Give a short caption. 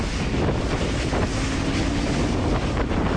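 Wind buffeting the microphone on a small open boat under way through breaking surf, with waves and spray hissing against the hull and the boat's motor humming faintly beneath.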